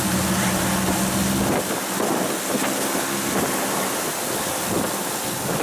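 An engine running with a steady low hum that drops away after about two seconds, comes back briefly, then fades, under wind rumbling on the microphone.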